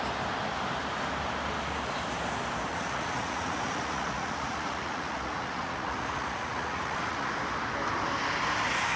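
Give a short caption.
City street traffic: a steady hum of road noise.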